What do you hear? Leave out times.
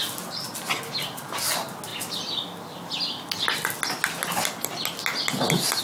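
Small dog's claws clicking rapidly on concrete in quick runs as it spins and dances, excited for food, with high-pitched whines and a few louder yelps.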